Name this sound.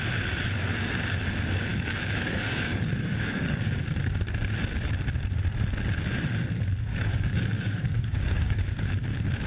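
wind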